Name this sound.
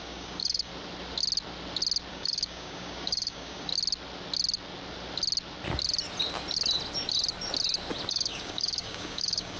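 cricket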